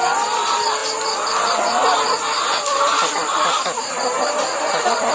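A flock of caged brown laying hens calling, many soft wavering calls overlapping, over a steady high insect trill, likely crickets.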